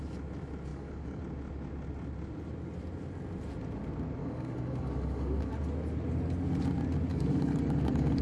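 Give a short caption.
Caterpillar C13 diesel of an MCI D4500CL coach, heard from on board: the engine runs steadily.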